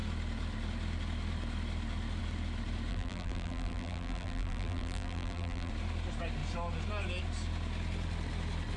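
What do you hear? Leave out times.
Kawasaki ZX-10R inline-four engine idling steadily on fresh oil, run after a clutch change to check for leaks.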